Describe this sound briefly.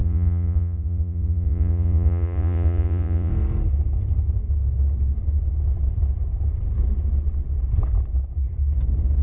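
A muscle car's engine running hard over a constant deep rumble.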